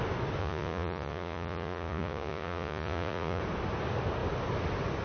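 Lake waves breaking steadily on a sand beach, with wind blowing and buffeting the microphone in a low, fluttering rumble.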